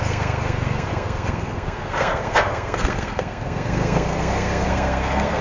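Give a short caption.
Yamaha Mio i 125 scooter's single-cylinder engine running on the move, with road and wind noise.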